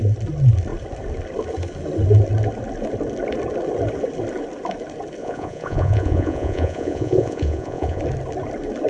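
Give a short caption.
Underwater ambience recorded by a submerged camera: a steady crackling hiss with irregular low rumbles and thuds.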